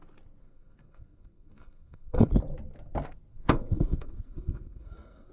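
Footsteps and handling knocks, then a few loud thunks about two and three seconds in: a vehicle door being opened and shut as someone climbs into the cab.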